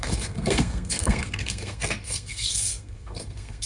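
Rustling and scraping of a cardboard LP jacket and its paper sleeve being handled as a vinyl record is taken out: a quick run of short scrapes and rustles, with a longer rustle near the middle.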